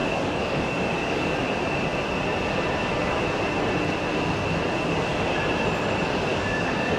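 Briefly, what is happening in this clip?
Steady, fairly loud mechanical running noise with a few thin, high whining tones that come and go.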